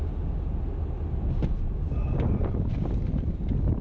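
Wind buffeting the microphone, a loud uneven low rumble, with a few light knocks and rustles as a person climbs into the pickup's driver's seat.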